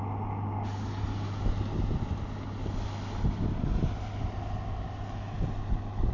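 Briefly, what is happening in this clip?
Bizon Z110 hydrostatic combine harvester running while it harvests: a steady engine and machinery drone.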